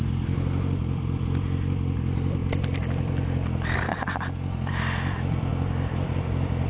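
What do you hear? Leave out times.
Inline-four motorcycle engine idling steadily at a stop, through an aftermarket exhaust.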